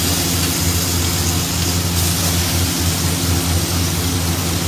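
Marinated river prawns frying in hot oil in a karahi: a steady sizzle over a constant low hum.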